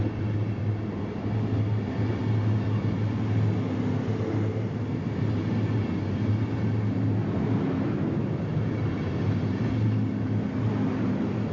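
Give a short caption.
Locomotive-hauled DB InterCity train running through a station without stopping.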